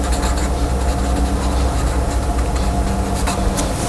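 Felt-tip marker drawing lines and writing on paper: faint scratchy strokes over a steady low hum.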